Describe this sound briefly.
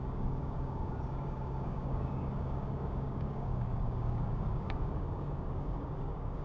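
2003 Toyota Tacoma pickup driving, heard from inside the cab: engine hum over steady tyre and road noise.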